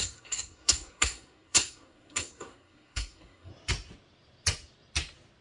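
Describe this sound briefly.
Clay casino chips clacking against each other as a hand picks them up off a craps layout and stacks them: a run of irregular sharp clicks, a short pause.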